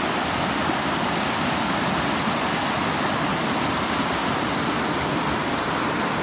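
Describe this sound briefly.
Rushing water of a small mountain creek spilling over rocky cascades: a steady, loud rush.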